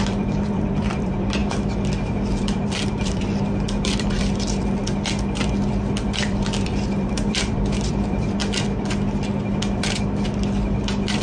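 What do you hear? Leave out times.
Tarot cards being shuffled by hand: a long run of irregular light clicks and flicks as the cards slide and tap together, with a few sharper snaps, over a steady low hum.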